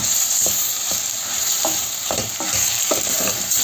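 A wooden spoon stirring mashed boiled potato and onions frying in oil in a stainless steel pot: a steady sizzle with irregular knocks and scrapes of the spoon against the pot.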